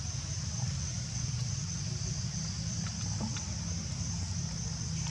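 Insects droning steadily at a high pitch over a continuous low rumble, with a few faint ticks and one sharp click near the end.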